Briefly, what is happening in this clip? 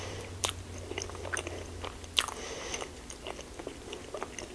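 Close-miked chewing of a bite of blueberry-pancake-wrapped sausage, with many small mouth clicks and smacks scattered throughout.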